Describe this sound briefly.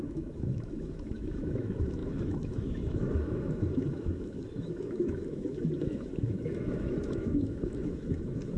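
Underwater ambient noise picked up by a submerged camera: a steady, muffled low rumble of moving water.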